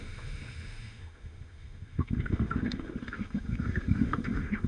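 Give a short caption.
Scuba diver breathing through a regulator underwater.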